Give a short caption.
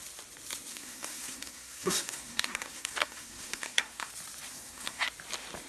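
Puppies moving about in straw bedding: irregular rustling and crackling of the dry straw.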